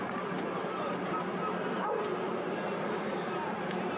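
A single short animal call that falls in pitch, about two seconds in, over a steady low background hum.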